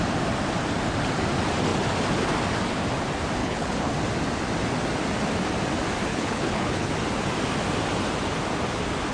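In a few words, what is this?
ocean waves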